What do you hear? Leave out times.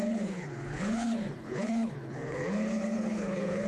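FPV racing quadcopter (Armattan Rooster on DalProp 5046 props and a 5S battery) with its motors and propellers whining, the pitch swinging up and down constantly with throttle.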